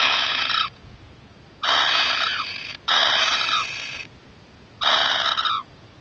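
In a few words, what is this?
bird nestlings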